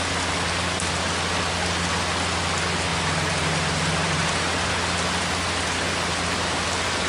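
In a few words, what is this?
hiss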